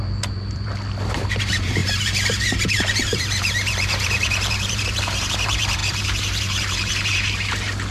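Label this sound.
bird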